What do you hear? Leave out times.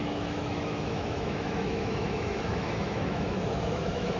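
PR GL-400 slab-edging line running: electric motors and circular saws make a steady hum while a pine slab is fed through and cut into boards. Several brief hissing bursts come from the cut.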